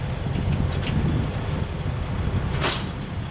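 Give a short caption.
A vehicle backup alarm beeping in three bursts of five or six beeps, over the steady low rumble of a diesel engine idling. A few sharp knocks come in between.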